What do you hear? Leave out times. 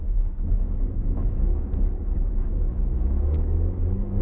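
Toyota MR2's engine, heard from inside the cabin while being driven hard, its pitch rising and falling again and again with throttle and gear changes, over a heavy, steady low rumble.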